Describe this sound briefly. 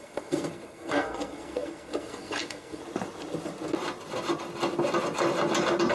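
Hands and a screwdriver working the sheet-metal side cover of a Clarke MIG 160EN welder loose.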